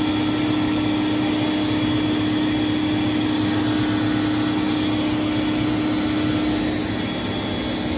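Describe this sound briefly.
Pressure washer running steadily with a constant hum while its jet sprays water onto a car's body.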